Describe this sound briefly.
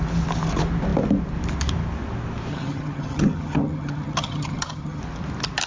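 Leatherette watch presentation boxes handled and set down on a wooden table: about a dozen scattered knocks and clicks, some from the box's metal clasp. A steady low hum runs underneath.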